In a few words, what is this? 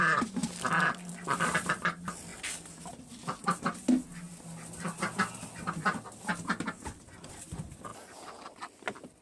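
duck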